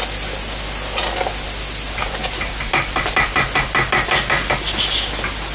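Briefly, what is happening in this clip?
Kitchen utensils knocking and clinking on cookware over a steady low hum.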